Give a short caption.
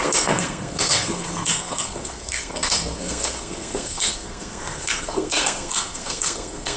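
Close-miked eating sounds of children chewing french fries.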